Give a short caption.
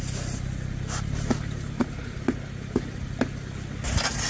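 Toyota Land Cruiser's engine idling steadily.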